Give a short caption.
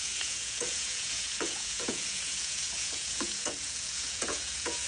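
Shrimp and chopped garlic frying in a pan with a steady high sizzle. A fork and spatula stirring them knock and scrape against the pan.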